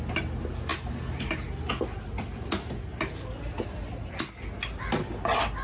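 Long knife chopping fish on a round wooden log chopping block: sharp knocks of the blade into the wood, about two a second and not quite even. Near the end come two short, loud, rasping noises.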